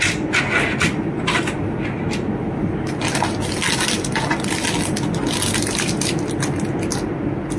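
Wrapping material being handled: irregular crinkling and rustling with small clicks, coming in short bursts.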